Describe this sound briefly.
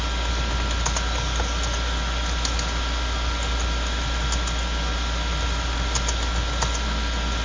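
Computer keyboard typing: irregular, spaced-out key clicks as a short sentence is typed, over a steady low hum and hiss.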